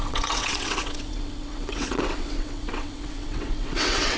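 Crunching bites into crispy deep-fried breaded chicken and chewing, loudest about half a second in and again near the end.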